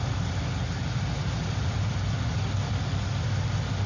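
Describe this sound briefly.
Steady low machine hum that holds at an even level throughout.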